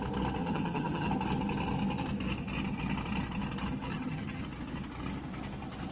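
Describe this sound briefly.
Modified C5 Corvette V8 with a BTR Stage 2 cam, long-tube headers and a custom exhaust with bypassed mufflers, idling steadily.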